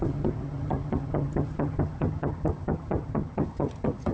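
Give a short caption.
Knocking by hand on the bare steel door panel of a 2013 Kia Rio, before any sound-deadening mat is applied: a test of how the undamped door sounds.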